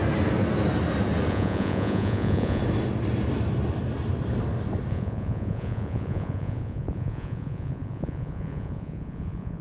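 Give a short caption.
Jet airliner's twin engines passing low overhead.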